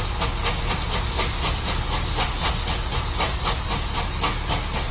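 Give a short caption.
Baldwin 2-8-2 steam locomotive moving slowly, with hissing steam over a rapid, even clatter.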